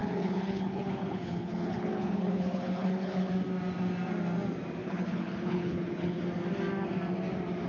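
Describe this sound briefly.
Racing pickup trucks' engines running at full race pace as several trucks pass close by. Their overlapping notes keep rising and falling in pitch without a break.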